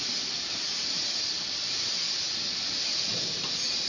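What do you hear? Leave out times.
Steady high hiss throughout.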